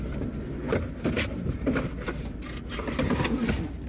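Rubber trunk mat and trunk floor cover being lifted and shifted by hand: a series of knocks and rustles, bunched about a second in and again after three seconds, over a steady low background rumble.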